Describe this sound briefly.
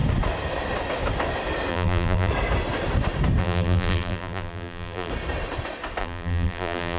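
Freight cars of a Buffalo & Pittsburgh Railroad train rolling past at speed: steel wheels clattering over the rail joints and crossing, with a heavy rumble that swells and fades as each car goes by.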